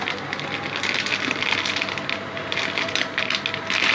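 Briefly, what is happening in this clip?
A clear plastic bag of birdseed crinkling as hands squeeze and knead it, the seeds shifting and rustling inside.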